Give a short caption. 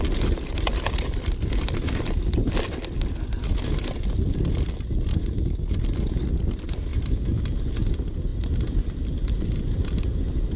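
Mountain bike descending a dirt trail: steady wind rumble on the camera microphone.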